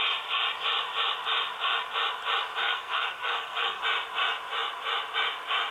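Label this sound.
model train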